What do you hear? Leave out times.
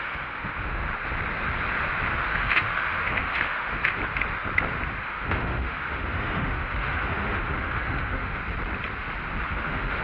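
Sea waves breaking and washing over a rocky, pebbly shore, with wind on the microphone.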